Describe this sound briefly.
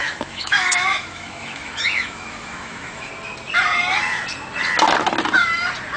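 Birds calling around the garden, many short chirping calls one after another.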